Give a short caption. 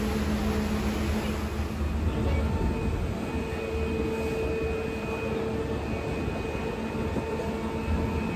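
Steady drone of a passenger ferry's engine under wind and water noise.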